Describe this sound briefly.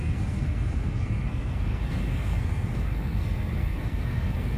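Tokaido Shinkansen bullet train running at high speed, heard from inside the passenger cabin: a steady, even low rumble with a faint higher hiss above it.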